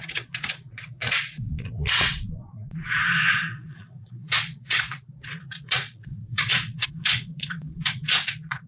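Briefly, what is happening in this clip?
Small magnetic balls clicking and snapping together as strips and sheets of them are pressed into place: many sharp, irregular clicks, with a few short sliding rustles. A steady low hum runs underneath.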